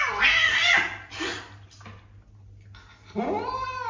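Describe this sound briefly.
A wet domestic cat yowling and meowing in protest at being bathed, about half a dozen long wavering calls, some falling in pitch.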